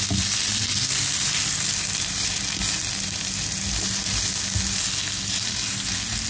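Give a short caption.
Zucchini strips sizzling in oil in a nonstick frying pan, stirred with a silicone spatula that gives occasional light taps against the pan.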